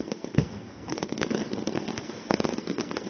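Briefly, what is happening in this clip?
Aerial fireworks display.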